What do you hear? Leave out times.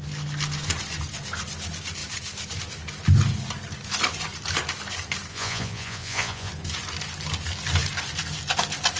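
Hands rubbing shampoo lather into a Maltese dog's wet coat in a basin of water, with soft squelching and splashing.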